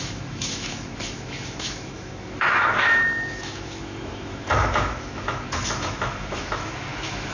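Dishes and pots being handled and set down at a kitchen counter: three sharp knocks, the first with a brief metallic ring and the loudest about five seconds in, with smaller clinks between, over a steady low hum.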